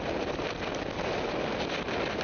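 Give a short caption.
Mountain bike riding down a loose rocky trail: steady wind noise on the microphone over the crunch of tyres on gravel and the rattle and knock of the bike over stones.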